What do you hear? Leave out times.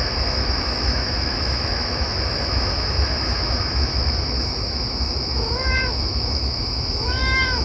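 Steady high-pitched chorus of crickets, with a low rumble underneath.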